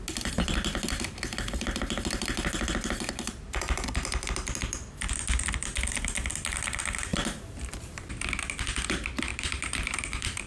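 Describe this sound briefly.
Fast typing on Xinmeng X87 gasket-mounted mechanical keyboards: a dense stream of keystroke clacks. The first board has Outemu Yellow switches.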